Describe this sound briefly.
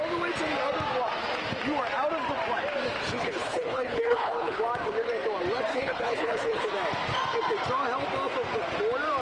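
Basketball gym ambience: many overlapping voices and basketballs bouncing on the hardwood court.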